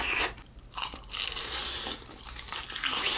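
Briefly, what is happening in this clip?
Crispy fried chicken crust crunching loudly as it is bitten and chewed close to the microphone, bite after bite.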